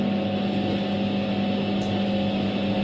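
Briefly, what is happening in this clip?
Światowit M4 impeller washing machine running a wash: its EDA SED-110-4 capacitor motor hums steadily under the swish of soapy water and clothes churned by the impeller, with a few faint ticks now and then.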